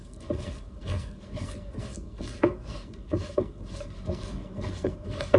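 Metal spoon scraping raw mackerel flesh off the skin on a plastic cutting board: a run of short, irregular scrapes and taps, a couple of them sharper than the rest.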